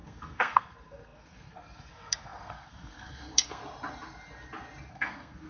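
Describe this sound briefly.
Handling noise: scattered light clicks and knocks.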